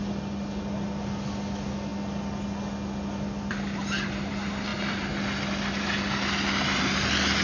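Inflatable tube sliding down a rainbow dry-slide mat: a hissing rush that starts about three and a half seconds in, grows louder as it comes down and stops suddenly near the end. A steady low machine hum runs underneath.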